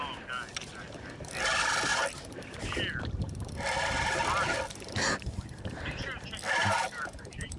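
A man's voice talking faintly through a phone's speaker, thin and tinny, in several short stretches, over the mechanical whirr and clicks of a spinning reel as a hooked walleye is reeled in.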